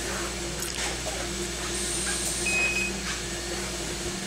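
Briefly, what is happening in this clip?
Dialysis machine beeping.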